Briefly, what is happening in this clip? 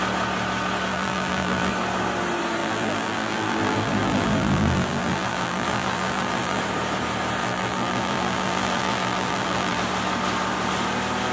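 Tiller-steered boat motor running under way, a steady engine drone with wind and water rush.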